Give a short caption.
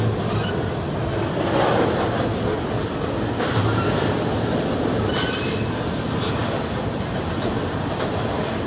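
Freight train of autorack cars rolling slowly through a grade crossing: a steady rumble of steel wheels on rail with scattered clicks.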